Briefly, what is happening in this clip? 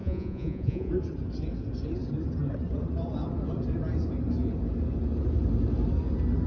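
A vehicle running.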